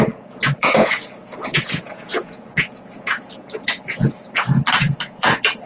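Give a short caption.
Close-miked eating of cold spicy noodles.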